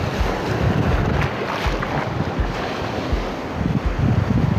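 Wind buffeting the microphone in uneven gusts, over the steady wash of shallow water lapping.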